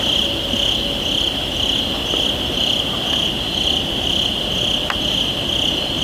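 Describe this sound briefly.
Steady night chorus of crickets trilling on one high, finely pulsing note.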